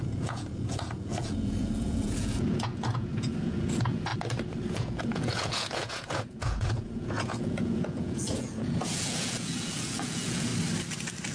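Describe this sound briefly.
Kitchen cooking sounds: a knife slicing vegetables on a cutting board in quick knocks.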